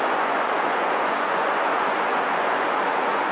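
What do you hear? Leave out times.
Steady rush of flowing river water.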